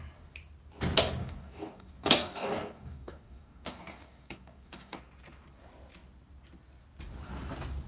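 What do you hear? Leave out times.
A farrier's hand tools working a horse's shod hoof set on a hoof stand.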